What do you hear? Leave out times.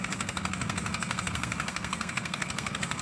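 Small wooden fishing boat engines running with a fast, steady knocking beat.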